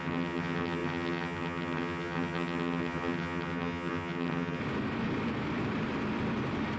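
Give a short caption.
Preet 6549 4WD tractor's diesel engine running steadily under load, driving a paddy-husking rice mill.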